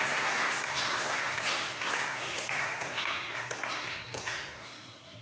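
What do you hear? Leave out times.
A church congregation applauding.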